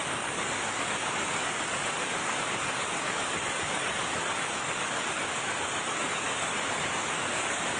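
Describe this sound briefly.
MAN B&W auxiliary diesel generator running in its engine room: a steady, even rush of machinery noise with no distinct beat or separate knocks.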